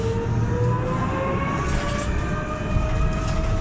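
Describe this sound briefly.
Irisbus Cristalis ETB 18 trolleybus accelerating, heard from inside the cabin.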